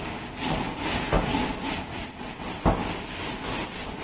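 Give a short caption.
Repeated rasping strokes of a hand tool scraping and rubbing along wet sand-cement mortar at the tiled wall edge.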